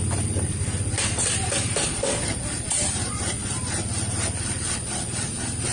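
A low, steady engine hum that fades away about one and a half seconds in, followed by a handful of short, sharp clicks and knocks.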